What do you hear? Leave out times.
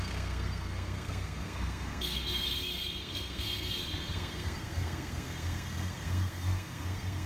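A motor vehicle's engine rumbling steadily, echoing in a concrete tunnel.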